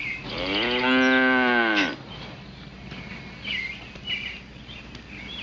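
A cow mooing once: a single long call of about a second and a half, starting about half a second in, that rises slightly in pitch and falls away at the end.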